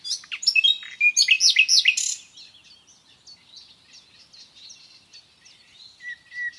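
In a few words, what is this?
songbird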